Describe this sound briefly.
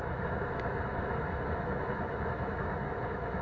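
Polaris Sportsman 570 ATV's engine running steadily as the ATV rides along a dirt trail.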